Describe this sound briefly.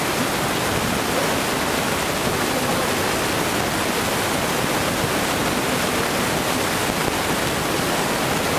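A steady, even rushing noise with no bangs or other distinct events.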